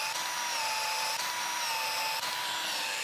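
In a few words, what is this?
PEX expansion tool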